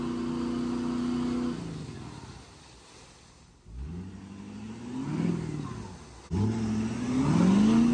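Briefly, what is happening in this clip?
Lifted Ford F-450's diesel engine revving hard again and again, its pitch climbing and dropping with each stab of throttle and held steady in a few places, while its 53-inch tires spin through creek mud and water, throwing up spray.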